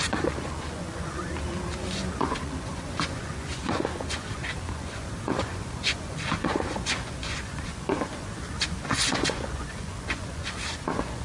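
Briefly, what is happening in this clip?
Tennis rally on a hard court.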